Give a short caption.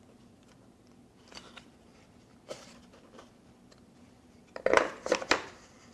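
Scattered light wooden clicks and knocks as thin wooden divider strips are handled and set into a small wooden drawer, with a steel square laid in among them.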